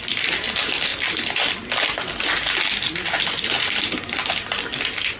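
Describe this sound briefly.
Chocolate bar wrapper crinkling and crackling in the hands as it is picked open, in a run of irregular crackles.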